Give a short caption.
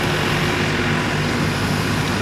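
Norfolk Southern EMD SD40-2 diesel locomotive approaching and passing.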